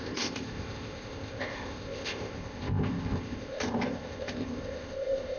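A few sharp clicks and knocks from hands working on the plastic parts of a fan, fastening a cable tie, over a steady low hum.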